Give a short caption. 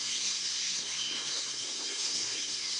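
Steady hiss and low rumble of a moving train, heard from inside a carriage by its window.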